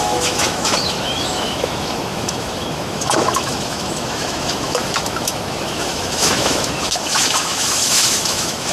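Water sloshing as a hooked bream is played at the surface and drawn into a landing net, with a few sudden sharp splashes, the loudest about three seconds in.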